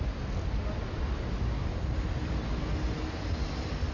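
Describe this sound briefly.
Steady road traffic from cars passing on a busy avenue, with a low rumble of wind on the microphone.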